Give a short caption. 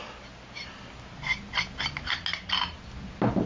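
Metal tube sections of a survival stick being twisted apart and handled.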